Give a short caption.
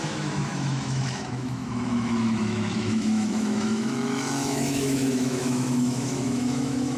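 Mini-truck race engines running laps around an oval track, their pitch rising and falling as the trucks accelerate and lift through the turns.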